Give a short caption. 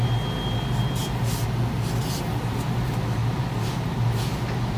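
Steady low background hum.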